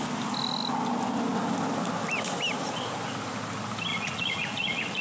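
Duckling peeping: a few short, separate peeps around the middle, then a quick run of chirps near the end, faint over a low steady background hum.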